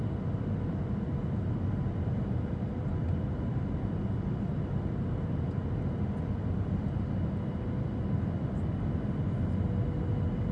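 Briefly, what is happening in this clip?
Steady cabin noise of a Boeing 737-700 on final approach, heard from a window seat over the wing: a low, even rumble of its CFM56-7B engines and rushing airflow, with a thin steady tone running through it.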